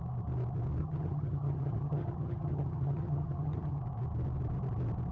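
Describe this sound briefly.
Loud, steady low rumble of wind and road noise on a camera moving with a bicycle race, unbroken throughout.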